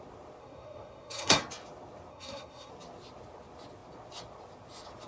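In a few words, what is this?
handling noise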